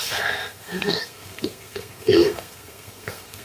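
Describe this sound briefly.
Vinyl air mat being blown up by mouth: breathy puffs and draws at the valve.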